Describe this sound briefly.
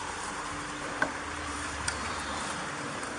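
Goats rustling and chewing hay in a metal wheelbarrow over a steady low hum.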